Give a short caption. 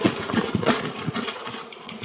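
Riding noise from a folding bike.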